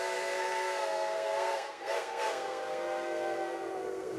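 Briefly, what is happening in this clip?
Shay geared steam locomotive's whistle blowing a long chord of several tones.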